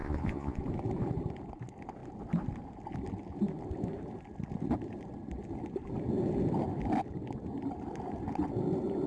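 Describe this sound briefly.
Muffled water noise picked up by a camera held underwater while snorkelling.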